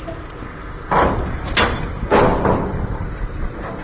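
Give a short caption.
Metal clanks and rattles from the locking bars and handles of a steel shipping container door being worked open. There are several sharp knocks.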